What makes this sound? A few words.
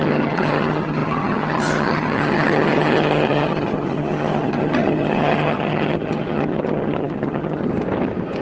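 roller coaster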